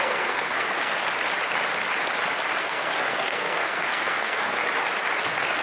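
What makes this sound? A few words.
crowd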